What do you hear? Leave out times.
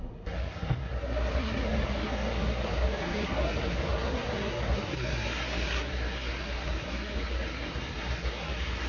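Gas-station car vacuum running, its hose sucking air as the nozzle is worked over the car's interior and floor carpet, with a hiss that rises and falls as it moves.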